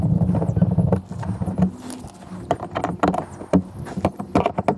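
A flat-blade screwdriver prising the plastic push-pin clips out of a Mazda CX-5's plastic engine undercover, giving a scattered series of sharp clicks and snaps.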